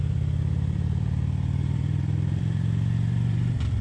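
Harley-Davidson Electra Glide's V-twin engine running steadily under way, with a short click and a brief dip in the engine note near the end.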